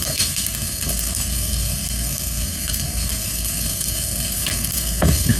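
Vegetables and sausage sizzling in a frying pan: a steady low sizzle with a few scattered crackles and pops.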